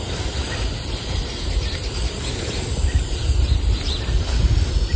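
Outdoor garden ambience: a low, uneven rumble on the microphone that grows in the second half, with a few faint bird chirps.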